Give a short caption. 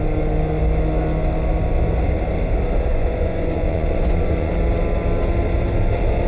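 Spec Miata race car's four-cylinder engine heard from inside the cockpit.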